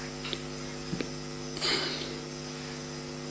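Steady electrical mains hum on the audio feed: an unchanging buzz made of several evenly spaced tones, with no speech over it.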